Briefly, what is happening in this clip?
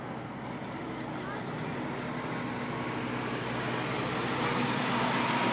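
Large Prevost motor coaches driving slowly past one after another, their diesel engines humming steadily with tyre and road noise that swells as each coach passes close by.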